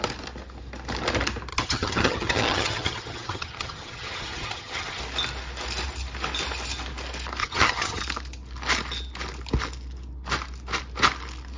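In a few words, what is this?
rustling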